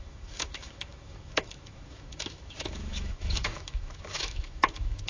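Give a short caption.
Eurasian bullfinches pecking and cracking sunflower seeds in a wooden feeder tray: irregular sharp clicks and taps of beaks on husks and wood. A low rumble runs underneath, with a low hum that comes and goes.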